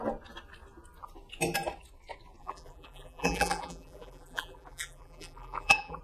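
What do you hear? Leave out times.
People eating rice and chicken curry by hand: chewing and mouth sounds, with scattered clinks and scrapes of a spoon and fingers on steel plates.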